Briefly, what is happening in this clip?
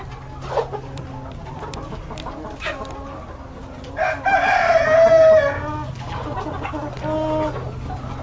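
A flock of Light Brahma chickens clucking.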